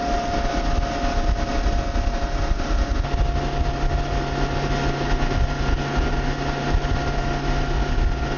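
Outboard motor of a small center-console boat running steadily under way, a constant whine over a low rumble, with wind on the microphone. The sound changes abruptly near the end.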